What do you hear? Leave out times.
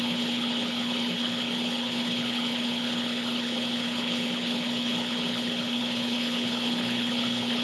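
Microwave oven running.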